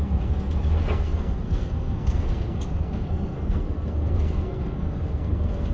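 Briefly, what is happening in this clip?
Scania L94UB single-deck bus with Wright Solar body, heard from inside the saloon while under way. The diesel engine and road noise make a steady low drone that swells and eases, with frequent short rattles from the body and fittings.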